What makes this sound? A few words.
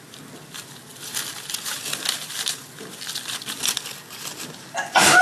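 paper rustling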